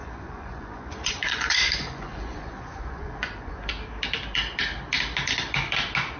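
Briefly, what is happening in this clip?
Kitchenware being handled: a run of irregular clinks, clicks and knocks of dishes and utensils.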